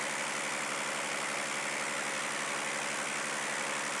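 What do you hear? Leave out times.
Deutz BF6M1015 V6 diesel being spun by a run-in test stand without firing, for a motored break-in.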